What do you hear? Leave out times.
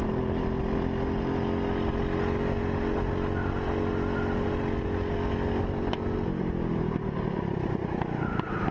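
Briggs & Stratton LO206 single-cylinder four-stroke kart engine running hard at racing speed. Its pitch climbs slowly and dips several times as the throttle is held and lifted for corners.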